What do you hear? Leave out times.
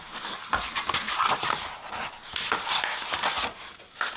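Handling noise from leather traveler's notebook covers and their paper inserts and plastic pocket sleeves on a table.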